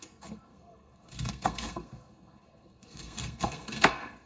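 Chef's knife chopping asparagus spears on a wooden cutting board: two quick runs of cuts, about one and a half seconds in and again from about three seconds, with the loudest chop near the end.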